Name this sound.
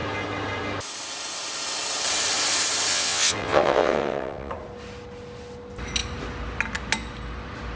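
lathe filing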